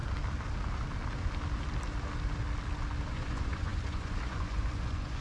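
Steady rain falling on water and wet paving, with a faint steady hum underneath. There is one short low thump near the end.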